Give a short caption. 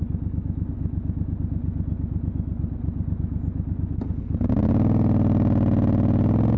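Triumph Scrambler 1200 XC's 1200 cc parallel-twin engine running under the rider.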